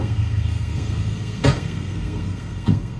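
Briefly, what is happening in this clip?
Desk items being handled and set down on a hard desktop: about five light knocks and a short clink, over a low steady hum.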